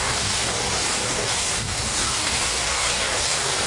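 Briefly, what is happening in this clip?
A pressure-washer spray wand hissing as it sprays a semi tractor's wheel and cab, over a steady engine drone.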